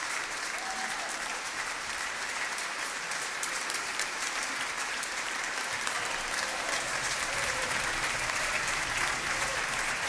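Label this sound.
applause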